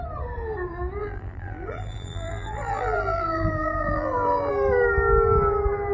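A pack of canines howling together, several overlapping voices gliding up and down. The chorus grows louder about halfway through, and near the end one lower howl is held.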